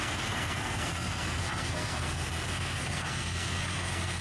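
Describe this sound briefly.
Heavy diesel engines of a dump truck and a Komatsu PC210 excavator running steadily while the truck's bed tips up to unload its load, a deep even drone with no breaks.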